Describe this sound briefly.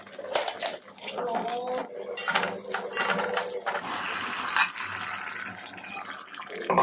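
Cooking sounds: utensils knocking and scraping against a clay pot, with splashes of liquid and a series of sharp clicks and knocks.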